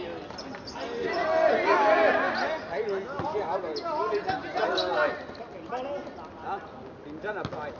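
A football kicked hard on a painted hard court, a sharp thud right at the start, followed by a few more ball knocks, with players and onlookers shouting throughout.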